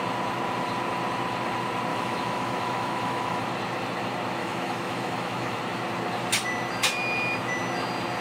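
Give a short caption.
MRT300 diesel railcar's engine idling steadily while the car stands at the platform.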